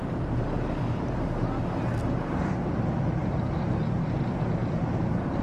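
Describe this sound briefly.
A boat's engine running steadily: a constant low rumble under an even hiss of wind and water.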